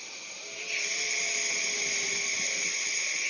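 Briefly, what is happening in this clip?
Small electric heat gun running, its fan giving a steady whine and hiss, as it shrinks sleeves over the submersible pump's wire splices.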